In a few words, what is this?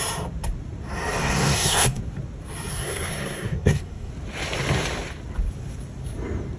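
pen writing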